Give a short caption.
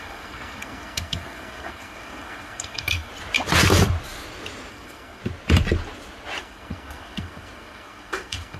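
Hand-screwdriver work and parts handling on the housing of an old Makita beam planer.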